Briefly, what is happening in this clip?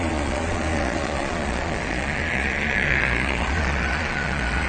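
Bus on the move.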